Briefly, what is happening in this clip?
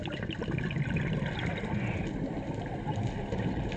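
Scuba diver breathing through a regulator underwater.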